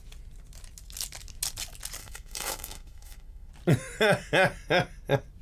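Trading-card pack wrapper crinkling and tearing, with cards rustling in the hands. About four seconds in, a person laughs in five or six short bursts, the loudest sound here.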